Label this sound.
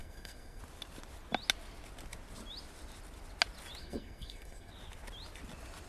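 plastic bottle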